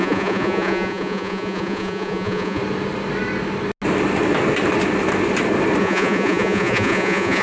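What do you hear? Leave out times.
Brother MFC-9335CDW colour laser printer running.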